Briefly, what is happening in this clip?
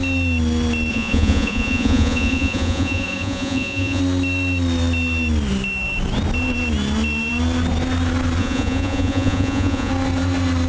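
Motors and propellers of an FPV aircraft, heard through its onboard camera, running as a steady loud whine with small swells in pitch as the throttle changes.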